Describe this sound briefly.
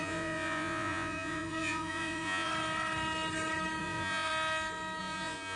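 Multi-head 4-axis CNC router running, its spindles whining steadily with several even tones while the cutters carve wooden blanks held on rotary axes, with a haze of cutting noise and a few sharp ticks.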